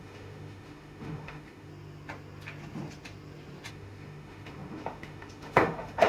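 A plastic bag being handled, with light ticks and rustles, then two loud crinkles in quick succession near the end, over a faint steady hum.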